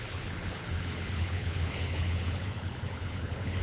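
Steady low rumbling background noise with a faint hiss, with no distinct sound standing out.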